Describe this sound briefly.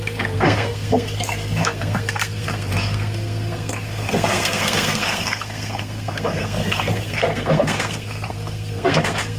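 Skid-steer loader engine running steadily while stones tip out of its steel bucket, knocking and clattering onto a rock pile.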